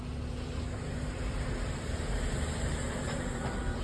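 Truck engine and road noise heard from inside the cab while driving: a steady low rumble with a faint steady hum over it.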